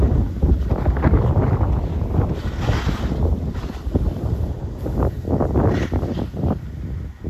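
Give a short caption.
Wind buffeting the microphone of a skier moving downhill, mixed with the rushing scrape of skis sliding and carving on packed snow, swelling and easing through the turns.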